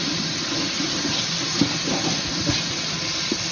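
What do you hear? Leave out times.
Kitchen tap running onto a mesh strainer being rinsed in a stainless steel sink, with a few sharp clicks.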